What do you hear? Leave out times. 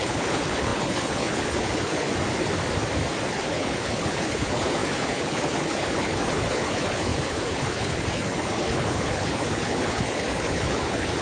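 River water rushing and churning in fast, shallow rapids, a steady loud rush.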